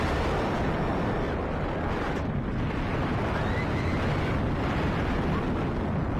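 Heavy wind rushing and buffeting over the microphone as a steel dive coaster's train speeds through banked turns, over a low rumble of the train running on its track.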